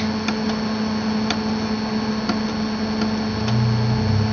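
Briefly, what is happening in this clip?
HP LaserJet 5M running with a steady fan hum, while its control-panel buttons are clicked over and over as the menus are paged through.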